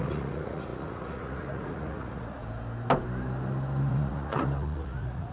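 Two sharp clicks about a second and a half apart, over a steady low hum.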